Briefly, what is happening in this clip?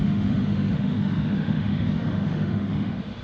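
Steady low hum of a supermarket refrigerated display case, its fans and compressor running.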